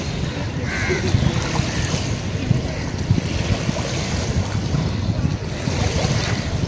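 Wind buffeting the microphone over small waves washing onto a sandy shore, a steady rushing with an uneven low rumble.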